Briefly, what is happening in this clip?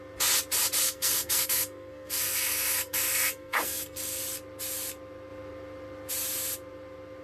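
SP180KTG gravity-feed airbrush blowing compressed air with no paint loaded, in a long series of short hissing bursts that start and stop sharply as the trigger is pressed and released. A steady hum runs underneath.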